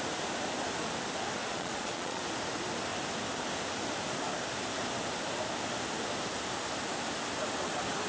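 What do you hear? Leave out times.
Floodwater from the full Chembarambakkam Lake pouring over its spillway weir, a loud, steady rushing of falling, churning water.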